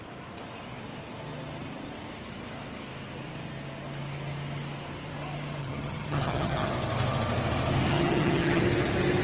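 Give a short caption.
Road traffic passing, with engine hum building.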